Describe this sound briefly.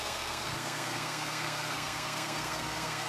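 Blender running on a smoothie with ice cubes in it, a loud steady whir.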